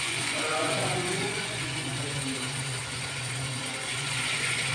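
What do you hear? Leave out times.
Lumps of pakora batter frying in hot oil in a pan.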